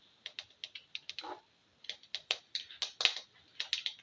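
Mustard and cumin seeds popping in hot oil in a pan: irregular sharp pops and crackles with short sizzles, thicker in the second half.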